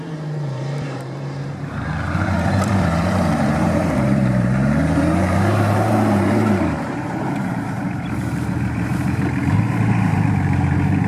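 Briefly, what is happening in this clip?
Nissan Patrol GR's engine working off-road, its note rising and falling repeatedly as the throttle is worked.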